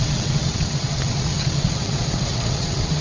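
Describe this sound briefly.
Steady low hum under outdoor background noise.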